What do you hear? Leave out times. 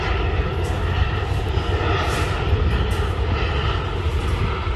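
Jet airliner flying overhead, its engines a deep, steady drone.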